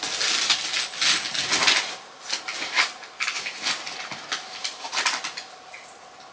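Rustling and light clattering of small items being handled, busiest in the first two seconds and then scattered clicks, over a faint steady hum.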